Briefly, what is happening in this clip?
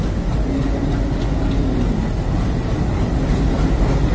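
Diesel locomotive hauling a passenger train into the platform.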